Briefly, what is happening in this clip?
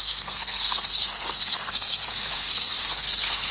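Dense, unbroken high-pitched chattering of a red-billed quelea colony, mostly fledgling chicks calling insistently to beg food from the adults.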